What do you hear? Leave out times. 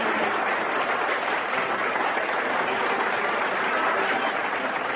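Crowd applauding, a steady dense clatter of many hands clapping.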